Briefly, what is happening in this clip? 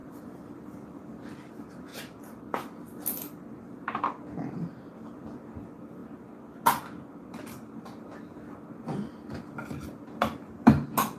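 Scattered clicks and knocks of a plastic onion-powder container being handled and opened at a kitchen table.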